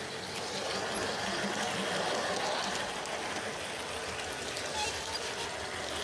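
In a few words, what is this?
model train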